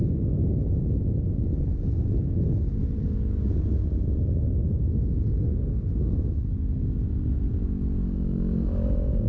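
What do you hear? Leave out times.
Sport motorcycle engine running at road speed in fifth gear under heavy low wind rumble. The engine note rises and falls several times as the throttle changes through the curves.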